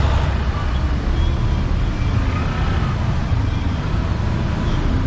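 Road traffic on a busy street, with cars and motor scooters passing close by: a steady low rumble of engines and tyres.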